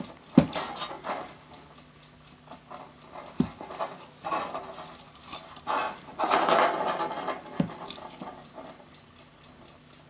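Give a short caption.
Irregular light clicks, scrapes and rustling as a coiled steel clock mainspring is shifted and lined up in the jaws of a hand-held revolving hole punch.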